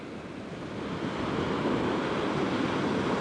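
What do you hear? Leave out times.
Sea surf breaking and washing up a beach.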